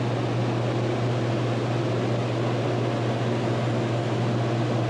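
A steady low hum with an even hiss behind it, room noise with no distinct events.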